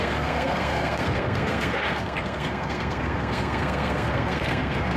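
Steady rumble of an idling vehicle engine, with a few short knocks.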